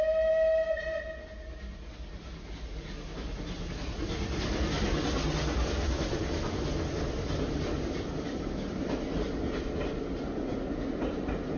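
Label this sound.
steam train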